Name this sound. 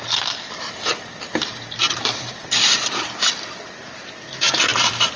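chewing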